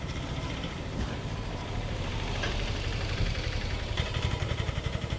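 An engine idling steadily, a low, evenly pulsing rumble.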